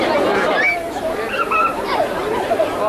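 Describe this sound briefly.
Audience chatter.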